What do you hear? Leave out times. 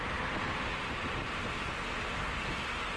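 Wind buffeting the microphone over a steady rushing noise, with a faint low hum running through it.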